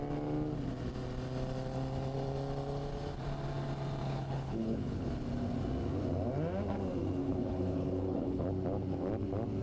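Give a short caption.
Motorcycle engine riding in traffic, its pitch climbing repeatedly as it accelerates and dropping back at each gear change, with other vehicles passing.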